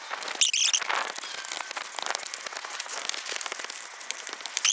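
A small shovel digging and scraping into soil and wood-chip mulch: a dense crackle of grit and chips, with a sharper scrape about a second in and another near the end.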